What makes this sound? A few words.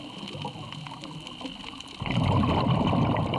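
scuba breathing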